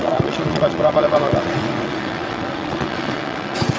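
Open-air pitch ambience: faint distant voices over a steady hum, with a few soft knocks of a football being dribbled on grass.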